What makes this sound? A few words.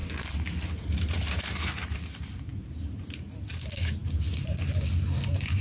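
plastic bag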